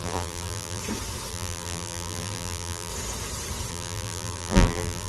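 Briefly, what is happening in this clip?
Low-carb tortilla pieces frying in avocado oil in a pan: a steady sizzle with scattered small pops and crackles.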